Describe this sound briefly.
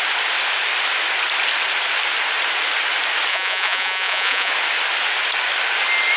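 Steady rushing hiss of water with no break.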